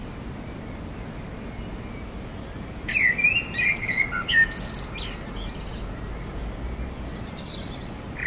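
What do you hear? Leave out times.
A songbird singing.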